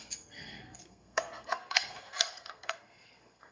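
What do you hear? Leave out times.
Handling sounds of a camera monitor and a 15mm rod clamp: small clicks and knocks as the monitor is turned over and the clamp is screwed onto its quarter-inch mount.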